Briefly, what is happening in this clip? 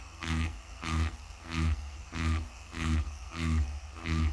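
Cartridge tattoo machine turned down to 6.5 V, buzzing faintly as its needle stipples leather.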